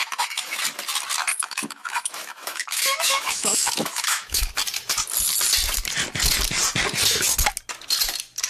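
A dense, busy clatter of clicks and metallic clinks, with a few heavy thumps in the second half.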